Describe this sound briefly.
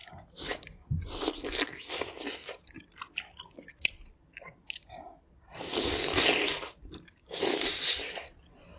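Close-miked eating.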